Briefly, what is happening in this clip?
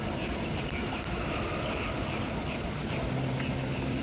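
Night insects chirring steadily in a high, even trill.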